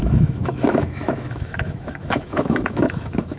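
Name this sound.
filter housing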